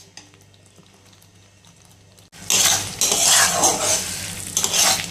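Metal spatula stirring and scraping thick spinach masala around a steel kadhai, keeping it from sticking to the bottom. It starts suddenly about two seconds in, after near silence, and goes on in repeated scraping strokes.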